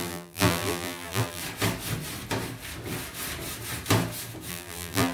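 Wire scourer and foam sponge scrubbing a burnt metal oven tray back and forth in quick strokes, about two a second, grinding crushed eggshells over it as an abrasive to lift the burnt-on grime.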